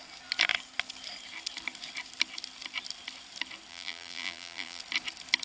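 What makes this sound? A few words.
car tyres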